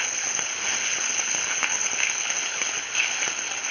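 Chopped onions sizzling in hot oil in a kadhai, just added to the tempering of mustard seeds, cumin and curry leaves, with scattered sharp crackling pops.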